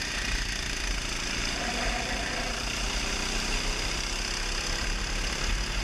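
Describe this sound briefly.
390cc kart's single-cylinder four-stroke engine running steadily at racing speed, heard from the driver's seat of the kart.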